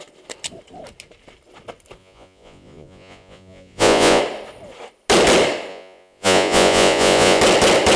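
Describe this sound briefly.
Pistol gunfire from the shooter's own position in an IPSC practical-shooting stage.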